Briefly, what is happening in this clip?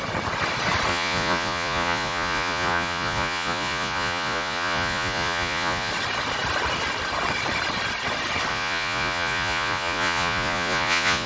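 Running noise of an express passenger train heard from an open coach door: the steady rumble and clatter of steel wheels on the track, with wind.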